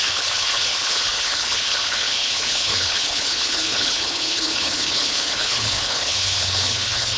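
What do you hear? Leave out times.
Raw chicken pieces sizzling as they fry in hot oil in a black karahi while being stirred with a wooden spatula.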